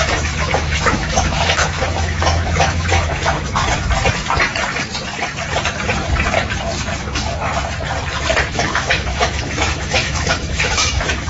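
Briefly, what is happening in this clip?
Pitbulls chewing raw chicken leg quarters: wet, smacking chewing with irregular crunching clicks.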